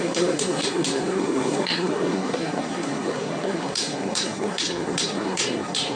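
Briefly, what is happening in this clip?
Hand hammer striking red-hot 1/8-inch mild steel flat bar on an anvil, rolling a rose petal up tight: sharp metallic strikes in quick runs.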